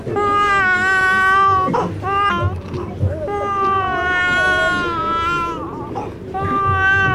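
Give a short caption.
A newborn baby crying: a run of long, high cries broken by short breaths, the first one rising and falling in pitch.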